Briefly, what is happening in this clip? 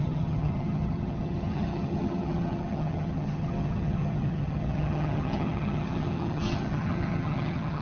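Steady low rumble of a motor vehicle engine running, heard from inside a car's cabin.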